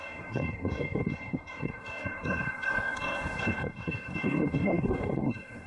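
Railway level-crossing warning bell ringing steadily for an approaching train, several high tones held together, over uneven low rumbling.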